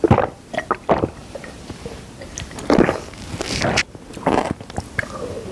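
Close-miked gulps and swallows as a person drinks from a ceramic mug, with a few sharp clicks and knocks between the swallows.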